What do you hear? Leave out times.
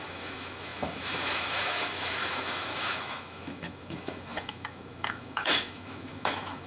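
Small handling sounds: scattered light clicks and taps as a wire-threaded sandeel lure master is handled and laid into a mold box on a glass sheet.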